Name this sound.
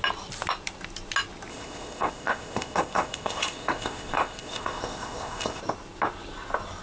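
dishes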